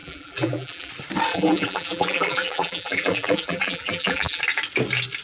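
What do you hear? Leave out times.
Hot oil sizzling in a karahi, with repeated sharp clicks and scrapes of a metal slotted spoon against the pans as fried semolina gulab jamun are lifted out and dropped into sugar syrup.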